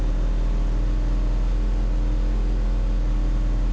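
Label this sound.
car engine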